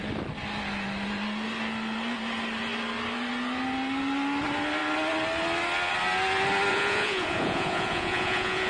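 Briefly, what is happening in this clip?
1996 Suzuki GSX-R 750's inline-four engine at high revs, heard from on the bike.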